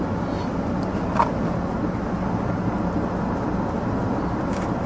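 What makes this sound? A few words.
car engine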